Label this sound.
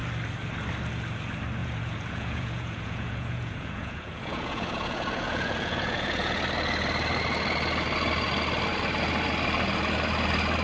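boat engine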